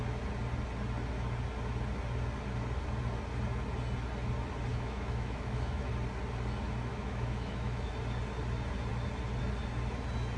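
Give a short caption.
Steady low hum with a faint regular pulse in it and a light hiss above; no other events.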